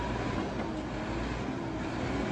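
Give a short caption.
Mack LEU garbage truck engine revving hard up and down, over and over, as it drives the McNeilus side loader's hydraulics.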